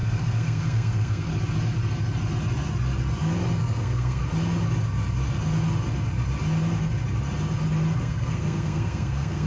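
Turbocharged 5.3-litre LS V8 on Holley EFI running on E85 shortly after a cold start, held at a fast idle of about 1,100 rpm with the foot on the gas, its note wavering slightly. The idle air control valve is not working, so the cold engine only stays running with throttle held.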